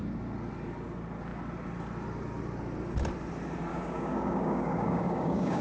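Jaguar XJ6 Series 3's 4.2-litre straight-six idling steadily and smoothly at about 1100 rpm while still cold. A single sharp thump sounds about three seconds in, and the engine grows louder near the end.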